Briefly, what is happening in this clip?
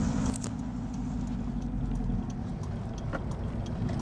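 Mitsubishi Pajero's 2.5-litre 4D56 turbo-diesel engine driven hard in low-range four-wheel drive, heard from inside the cab, with tyre rumble and stone clicks from the gravel road.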